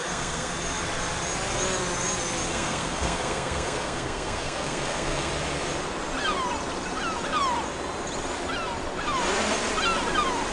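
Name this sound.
gull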